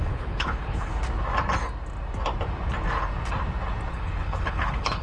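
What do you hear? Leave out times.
Western Star semi truck's diesel rumbling steadily, with irregular metallic clanks and rattles over it.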